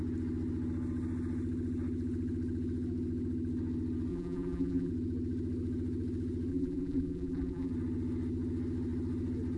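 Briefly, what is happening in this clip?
Boat engine running steadily at constant speed, a deep even drone that does not change in pitch.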